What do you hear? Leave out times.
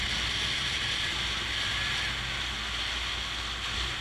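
Wind rushing over the microphone on a moving motorcycle, over the steady running of the 1974 Honda XL250's single-cylinder four-stroke engine and road noise at cruising speed.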